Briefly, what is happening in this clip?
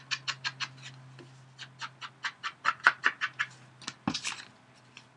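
Chalk ink edger rubbed along the edges of cut paper pieces in quick runs of short, scratchy strokes, inking them. A few louder taps stand out among the strokes.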